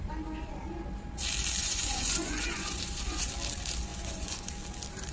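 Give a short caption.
Malpua batter sizzling in hot fat in a miniature pan.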